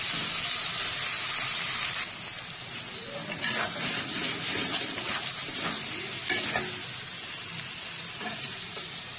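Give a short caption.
Snails and spice paste sizzling in hot oil in a kadai as they are stirred with a wooden spatula, the masala being fried down with the snails. The spatula scrapes the pan a few times.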